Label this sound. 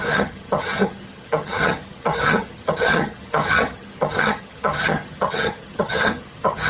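carving knife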